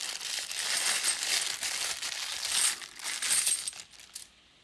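Clear plastic coin bag crinkling as it is handled and opened, with the 50p coins inside clinking. The crinkling stops just under four seconds in, followed by a single click.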